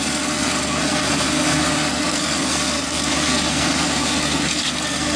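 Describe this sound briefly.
Toro Dingo mini skid steer running steadily under load, driving a flail mower through tall grass.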